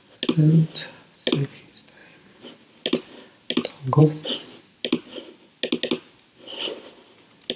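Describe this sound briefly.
Computer keyboard typing and mouse clicks: scattered single clicks and short runs of key presses, separated by pauses.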